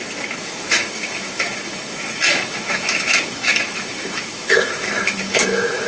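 Plastic model railway wagons clicking and clacking as they are handled on the track: a handful of sharp, irregular clicks, the loudest about two seconds in. A faint steady hum comes in about four and a half seconds in and fades.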